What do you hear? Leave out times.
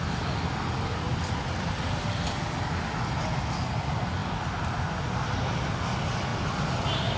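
Outdoor background ambience: a steady low rumble with a faint even hiss above it, with no distinct events.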